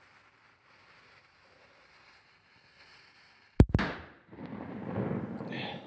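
One sharp, loud blast about three and a half seconds in from an explosive charge set off against a boulder to split it, followed by a couple of seconds of noisy rumbling and settling debris. The rock does not crack.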